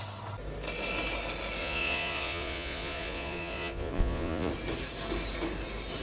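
Band saw running, its blade cutting through a stack of thin plywood boards. The sound shifts abruptly about half a second in and again near the middle where clips are joined.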